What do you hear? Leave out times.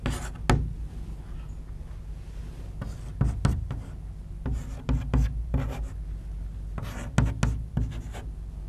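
Chalk writing on a chalkboard: a string of quick taps and scrapes as letters and arrows are drawn.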